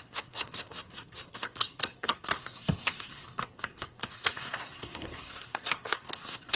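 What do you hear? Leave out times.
Paper pages of a book being handled and turned, giving crisp, scratchy rustling in quick runs of small crackles.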